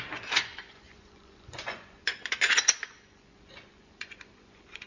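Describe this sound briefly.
Metal parts clinking and clattering on a steel workbench as washers, a bolt and a spanner are handled to assemble a dimple-die stack: a string of sharp clinks.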